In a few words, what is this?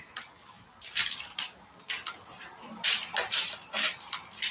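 clicks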